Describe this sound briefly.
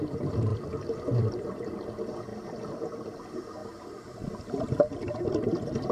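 Scuba regulator breathing recorded underwater.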